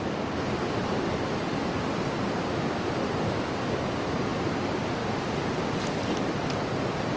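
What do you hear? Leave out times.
Steady rush of flowing river water.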